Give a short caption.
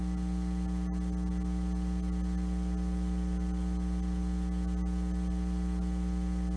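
Steady electrical mains hum on the audio line: a constant low buzz with many evenly spaced overtones and nothing else.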